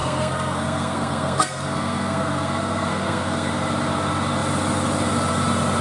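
Mitsubishi Fuso truck's diesel engine pulling steadily up a steep incline, growing slowly louder as the truck approaches. One sharp click sounds about one and a half seconds in.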